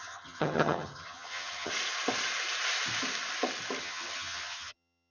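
Fern shoots stirred with a wooden spatula in a stainless wok of boiling belacan chilli sauce: steady sizzling, with the spatula knocking against the wok now and then. There is a louder knock a little under a second in. The sound cuts off suddenly near the end.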